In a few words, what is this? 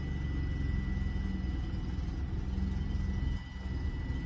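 rotary engine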